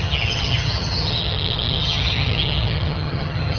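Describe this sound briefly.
Many birds chirping and trilling in a dense chorus over a low steady hum.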